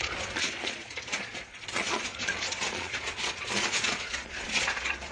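Feet scuffing and crunching on loose gravel, a run of scattered sharp clicks and taps.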